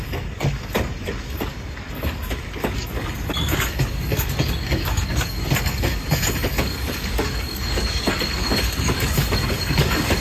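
Steam-hauled wooden-era passenger coaches rolling past on jointed track: a steady low rumble with irregular clicks and clatter from the wheels and trucks. A thin, steady high-pitched tone, like a wheel squeal, joins about three and a half seconds in, as the 2-8-2 Mikado steam locomotive's tender comes alongside near the end.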